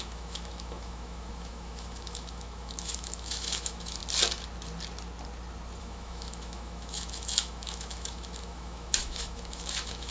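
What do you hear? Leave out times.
Plastic wrapping crinkling and tearing in short, scattered rustles as trading card boxes and packs are opened, over a faint steady low hum.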